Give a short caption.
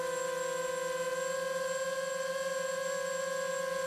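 Steady whine of a radio-controlled model aircraft's motor, heard close up from the camera mounted on the aircraft in flight, holding an even pitch.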